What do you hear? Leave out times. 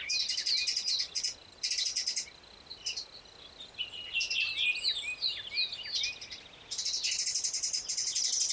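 Several songbirds singing together: many quick, high chirping notes overlapping, with stretches of fast, buzzy trills that come and go.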